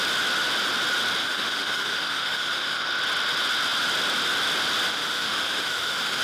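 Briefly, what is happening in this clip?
Airflow rushing over a camera mounted on the fuselage of a Nimbus-2 glider in flight: a loud, steady hiss of wind with a couple of high, steady whistling tones in it.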